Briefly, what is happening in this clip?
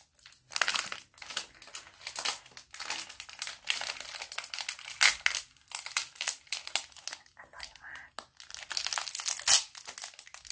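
Plastic ice cream bar wrapper being crinkled and torn open by hand, a dense run of crackles in clusters with short pauses.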